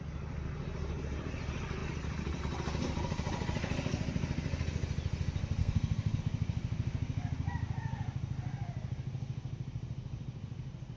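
A small engine with a fast, even pulse, growing louder for about seven seconds and then fading, as it would when passing by.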